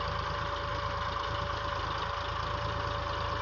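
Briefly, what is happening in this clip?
Massey Ferguson 260 tractor's three-cylinder diesel engine running steadily while it powers the mounted excavator arm digging sand.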